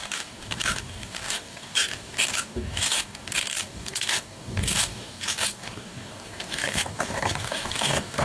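A cat clawing a corrugated cardboard scratcher: a run of dry, crunchy scratching strokes, about two a second.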